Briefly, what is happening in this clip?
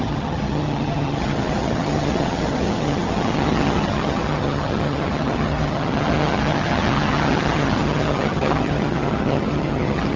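Ocean surf breaking and washing up the shore in a continuous rush that swells and eases, with wind buffeting the microphone.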